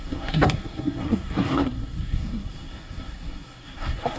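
Wind buffeting the microphone as a steady low rumble, with a cluster of short rustling and handling noises in the first two seconds and a few more near the end.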